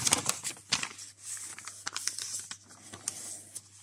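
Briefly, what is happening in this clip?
Paper rustling and crinkling as the pages of a printed instruction booklet are handled and turned.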